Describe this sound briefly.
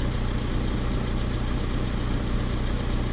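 VW Touran's 1.9 TDI four-cylinder diesel idling steadily, heard from inside the cabin.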